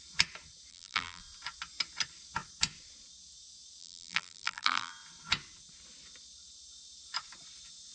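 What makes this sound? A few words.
hand tool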